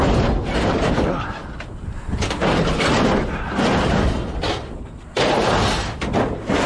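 Scrap metal being handled and loaded into a truck bed: a series of clanks, scrapes and thuds, with a sudden bang about five and a half seconds in.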